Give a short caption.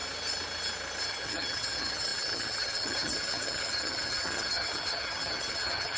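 A street procession passing: a continuous din of many people walking, with a steady jingling ring of small bells over it.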